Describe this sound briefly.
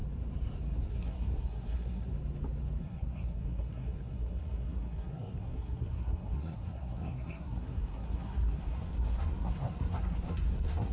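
Car interior noise while driving slowly on a narrow, rough road: a steady low engine and tyre rumble with a constant hum.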